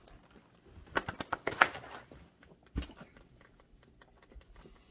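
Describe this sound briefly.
A person chewing a bite of a fried chicken sandwich, with soft wet clicks of the mouth.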